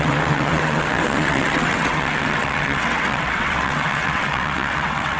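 Model A4 locomotive and its coaches rolling along the track, a steady rushing rumble of wheels on rail, with a single click near the end.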